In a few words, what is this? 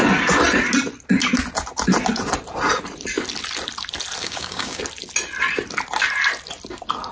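noodle slurping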